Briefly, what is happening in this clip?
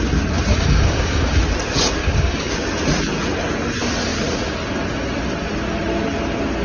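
Door with a steel lever-handle lock pushed open.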